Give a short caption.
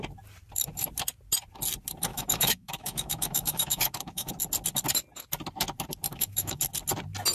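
Ratchet wrench clicking in quick runs as a 13 mm brake caliper bolt is backed out, with brief pauses between runs.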